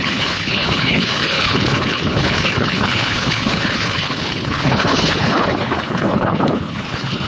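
Wind buffeting the microphone over the rush of choppy water along the hull of a small sailing yacht under sail. The noise swells louder a few times between about four and a half and six and a half seconds in.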